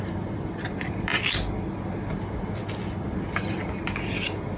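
Trading cards being handled and laid down on a wooden desk: two quick taps about one and a half seconds in, then a few faint ticks. Otherwise near silence.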